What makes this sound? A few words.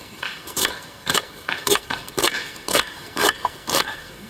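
knife chopping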